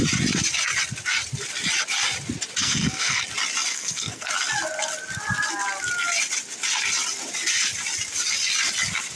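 Aluminium foil crinkling and rustling in short bursts as it is folded and pressed around a stuffed nopal paddle. An animal calls faintly in the background for a second or two around the middle.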